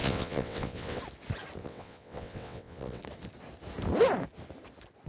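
Rustling and clicking handling noise, with a louder squeaky scrape about three-quarters of the way in.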